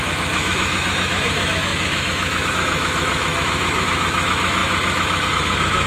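Diesel engine of a mobile crane running steadily at idle, a fast, even low beat.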